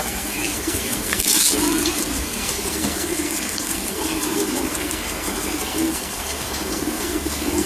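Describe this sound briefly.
Pigeons cooing continuously in the background, several calls overlapping.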